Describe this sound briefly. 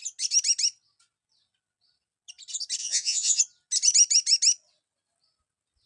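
Male olive-backed sunbird (sogon) singing.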